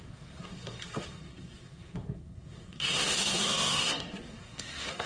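Kobalt 24-volt cordless drill pre-drilling a pilot hole through a steel joist hanger into a wooden ledger board. It runs for about a second with a high, slightly wavering motor whine, after a few light knocks of the hanger and tools being handled.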